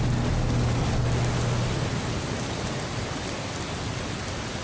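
Steady rain falling on wet pavement, a faint even patter with scattered drop ticks, easing slightly toward the end. A low hum underneath fades out about two seconds in.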